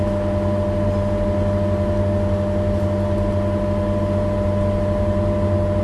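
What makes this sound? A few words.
machine hum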